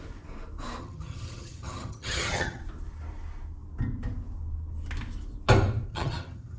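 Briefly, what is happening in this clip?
Metal clinks and knocks of tools and parts being handled at a valve-seat cutting machine, a handful of separate sharp strikes.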